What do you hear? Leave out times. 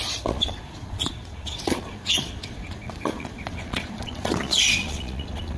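Tennis rally on a hard court: sharp, irregular pops of the ball struck by rackets and bouncing off the court, with footsteps and a few short sneaker squeaks.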